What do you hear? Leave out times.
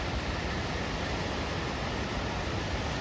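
Ocean surf breaking and washing up the shore, a steady rushing, with wind rumbling on the microphone.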